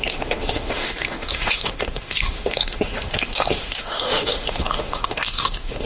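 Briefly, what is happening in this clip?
Close-miked eating: chewing with many small clicks throughout, and several louder slurps of wide noodles from spicy broth.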